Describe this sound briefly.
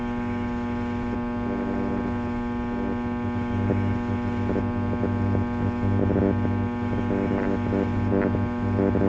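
A steady low hum with many even overtones, swelling a little now and then.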